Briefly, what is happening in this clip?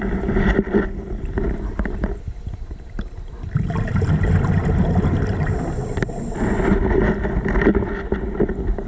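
Scuba regulator breathing heard underwater: exhaled bubbles rumbling and gurgling in long swells, about three of them, with quieter stretches between.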